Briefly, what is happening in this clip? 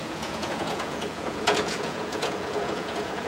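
Heavy downpour: a steady hiss of rain falling, with a few sharp taps standing out.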